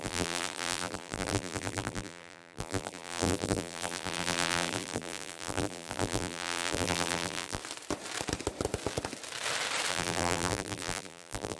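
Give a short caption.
Fireworks going off in a continuous barrage: many sharp pops and crackling bursts in quick succession as aerial effects are launched and explode.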